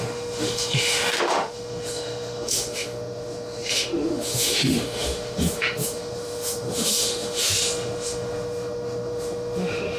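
Paper pages of Bibles being leafed through and rustled, with a few small knocks and shuffles at the table, over a faint steady hum.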